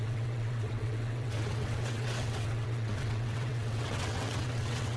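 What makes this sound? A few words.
plastic bag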